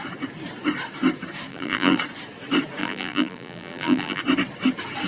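Pen writing on a lined notebook page: faint, short scratching strokes as words are written out by hand.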